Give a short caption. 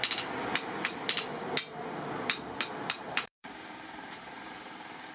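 Hand hammer striking a steel sword blade, cut from a motorcycle brake rotor disc, on a small iron anvil.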